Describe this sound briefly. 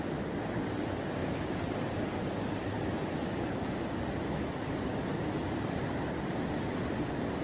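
Steady rush of fast-flowing river water, an even noise that does not change.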